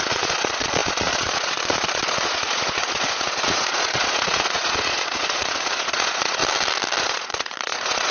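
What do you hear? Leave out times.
Coastal Sunset and Joyride ground fountain fireworks spraying sparks, starting as a steady hiss.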